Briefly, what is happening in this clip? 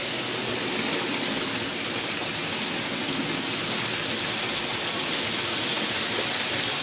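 N scale model trains running on the layout: a steady rush of small metal wheels rolling on the rails over a low motor hum.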